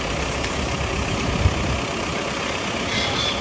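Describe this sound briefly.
Gusty wind buffeting the microphone as a low, uneven rumble.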